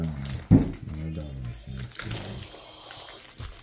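Plastic wrapper of a hockey card pack crinkling as it is torn open, through the second half. Before it, a child's voice and a sharp knock about a second in.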